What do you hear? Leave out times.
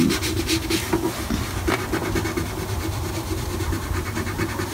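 Soft 4B water-soluble graphite pencil faintly scratching and rubbing across cold-pressed watercolour paper as dark tones are worked into the painting.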